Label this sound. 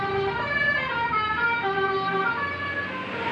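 bus horn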